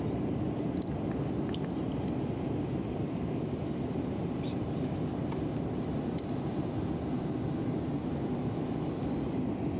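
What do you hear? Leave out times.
Airbus A350's cabin during climb-out after takeoff: the steady low roar of its Rolls-Royce Trent XWB engines and the rushing airflow, heard from a window seat over the wing.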